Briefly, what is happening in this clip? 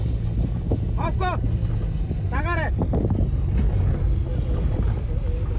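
Steady engine drone and rough road rumble from inside a car driving over a dirt steppe track with the window open, with people's voices calling out briefly a few times.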